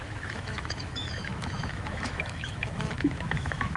Isle of Eigg - Sitting In an Eigg: Birds & Children Against Propellers
Recorded with a stereo pair of DPA 4060s and a Sound Devices MixPre-3
UK, 3 July 2019